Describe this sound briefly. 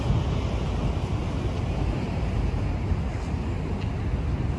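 Steady rushing noise of ocean surf and wind, heaviest in the low end.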